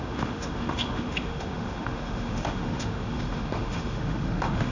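Tennis rally on a hard court: a string of sharp pops from racket strikes and ball bounces, the two loudest about two and a half and four and a half seconds in, over a steady background hiss.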